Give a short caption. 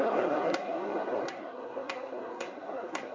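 Light hammer blows on a red-hot steel bar over the anvil horn, bending it into the J curve of a hook.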